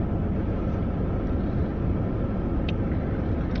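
Steady low rumble of background noise inside a car's cabin, with a few faint clicks.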